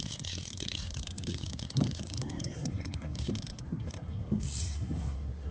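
Fly reel's click-and-pawl drag ticking in quick, irregular runs while a hooked rainbow trout is played, over a low steady hum.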